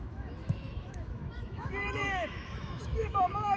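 High-pitched children's voices calling out, one short call about halfway through and more from near the end, over a low, uneven rumble of wind or handling noise on the microphone.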